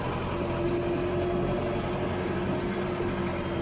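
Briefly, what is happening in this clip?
Valtra C120 tractor's diesel engine running under load as it tows a slurry tanker at low speed. Its pitch rises and falls slightly, and there is an occasional knock.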